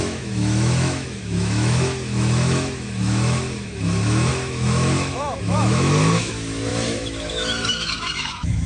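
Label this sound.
pickup truck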